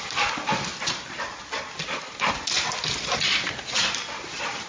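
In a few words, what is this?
dog paws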